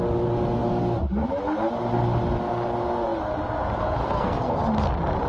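Mini jetboat's two-cylinder two-stroke engine revving hard: the pitch climbs, dips sharply and climbs again about a second in, holds high, then drops back to a lower, uneven speed about three and a half seconds in.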